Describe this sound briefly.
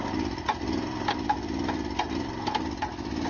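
Small petrol engine of an Ezendam rootballing machine running steadily, with frequent sharp clicks and knocks from the digging spades working the soil.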